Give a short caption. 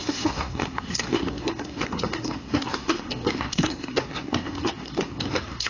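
Close-miked chewing of a mouthful of flying fish roe (tobiko), the tiny eggs popping in a rapid, dense crackle.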